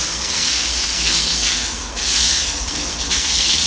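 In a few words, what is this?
hiss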